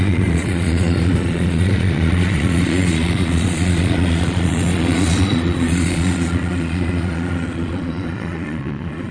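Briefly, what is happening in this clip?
Double-stack container train rolling past, its steel wheels rumbling on the rails in a steady wash of noise.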